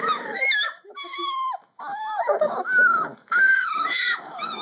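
Three-week-old Labrador retriever puppies whining, a string of short high-pitched calls that slide up and down in pitch.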